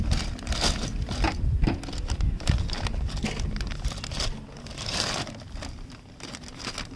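Irregular crinkling and rustling handling noise over a low rumble of wind on the microphone, quieter from about four and a half seconds in.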